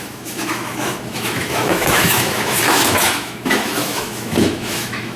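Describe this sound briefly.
Flaps of a large cardboard box being pulled open and folded back: cardboard scraping and rustling, with several sharp knocks.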